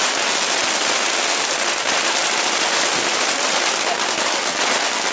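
Several ground fountain fireworks burning at once: a steady hiss of spraying sparks, dense with rapid crackling.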